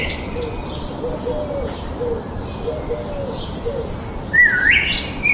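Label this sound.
bird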